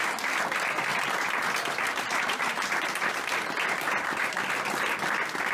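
Audience applauding: many hands clapping in a steady, dense clatter.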